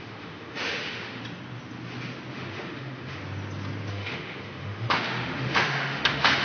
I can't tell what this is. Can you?
General construction noises.
This recording was made using a Sound Devices MixPre6ii and a stereo pair of FEL EM172 mics. Low cut on the SD which in basic mode is 80Hz (I think).
There is some processing to this recording to ‘normalize’ the levels and light EQ-ing.